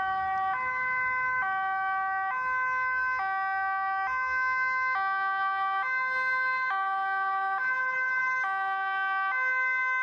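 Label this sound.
siren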